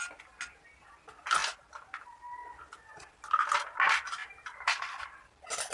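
Plastic knocks and clatter from handling a small plastic clip-on electric fan: half a dozen short, irregular knocks, the loudest about four seconds in.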